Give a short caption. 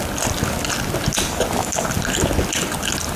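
Wet chewing and lip-smacking of someone eating curry and rice by hand: an irregular scatter of sharp mouth clicks.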